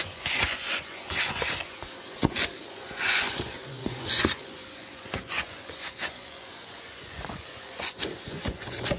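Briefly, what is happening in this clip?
Stiff PVC vinyl of a deflated above-ground pool rustling and crinkling in repeated irregular bursts as it is handled and spread out, over a faint steady tone.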